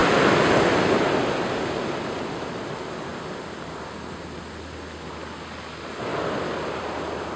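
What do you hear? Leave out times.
Surf from the Strait of Juan de Fuca breaking and washing up over a pebble-and-cobble beach in long surges.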